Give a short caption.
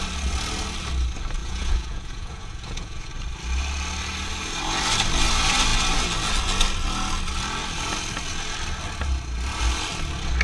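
Quad bike (ATV) engine running under way.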